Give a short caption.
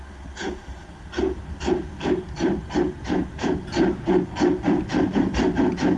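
Gauge 0 model steam locomotive pulling away.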